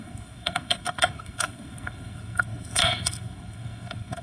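Small metallic clicks and ticks of a thin screwdriver working at a screw on the governor of an antique Victor phonograph spring motor, a handful close together early, then one much louder clack about two and a half seconds in.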